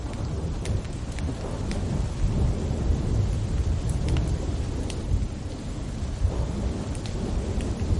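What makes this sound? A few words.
rainstorm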